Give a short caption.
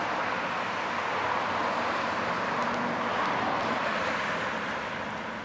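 City street traffic.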